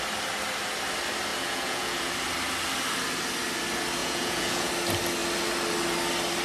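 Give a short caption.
iRobot Roomba e5 robot vacuum running across a wooden floor: a steady whir of its suction and brushes under a constant hum. A few faint knocks come as it bumps against the wall.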